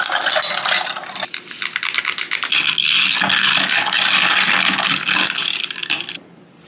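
Ice cubes clinking and rattling in a glass of iced drink, a quick, dense run of small clicks that stops about six seconds in.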